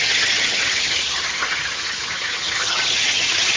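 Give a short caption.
Breaded oysters deep-frying in hot vegetable oil in a steel plow-disc discada: a steady sizzle, the oysters fried golden brown.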